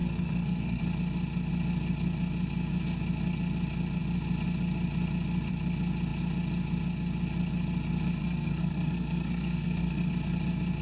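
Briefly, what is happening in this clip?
John Deere tractor engine running steadily, heard from inside the cab.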